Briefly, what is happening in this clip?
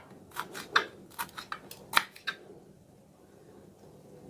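Kitchen knife slicing small red chilies on a wooden cutting board: about a dozen quick, sharp taps of the blade against the board.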